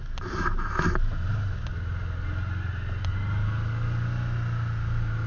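Can-Am Commander side-by-side's engine running steadily. A couple of brief noises come over it near the start.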